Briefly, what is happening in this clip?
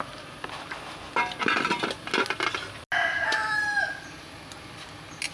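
A rooster crowing.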